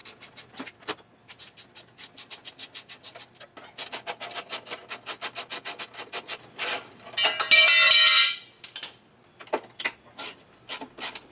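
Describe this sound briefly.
Socket ratchet clicking in quick, evenly spaced runs as bolts are worked, broken by a louder clank and a few short metallic squeaks.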